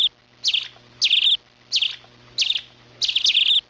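A small songbird chirping over and over: about six short, high calls, each sweeping downward, roughly every two-thirds of a second, the last two close together.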